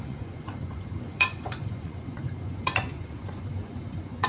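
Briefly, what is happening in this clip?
A wooden spoon stirring a seafood boil in a stainless steel pot, knocking irregularly against the pot's side.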